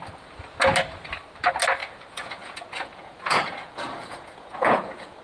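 A handful of separate sharp knocks and taps, about five spread over several seconds with the loudest one at about 3.5 s, from hand work on the garage's siding and wall.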